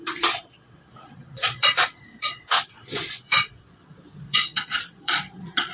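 Spoons and forks clinking and scraping against plates during a meal: about a dozen short, irregular clinks, some ringing briefly.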